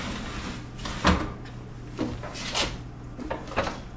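Metal oven rack sliding back into the oven, with a few light clinks and knocks; the sharpest comes about a second in.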